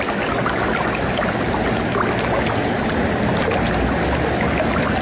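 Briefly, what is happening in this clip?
Creek water running steadily, with faint scattered trickles and small splashes.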